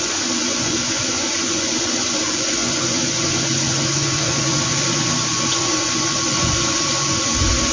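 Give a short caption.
Potato fries deep-frying in a small pan of hot oil: a steady sizzling hiss with faint scattered crackles as the pale fries cook through. A faint steady hum runs beneath.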